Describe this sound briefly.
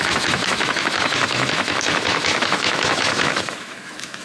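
Plastic bag crinkling as kinako powder is shaken out of it.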